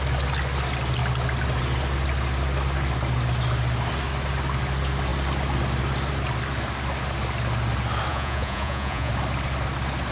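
Shallow stream running over rocks, an even rushing of water with a steady low rumble beneath it.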